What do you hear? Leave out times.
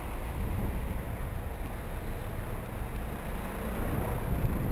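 Street traffic and rumbling wind noise heard from a camera on a moving bicycle filtering past queued cars.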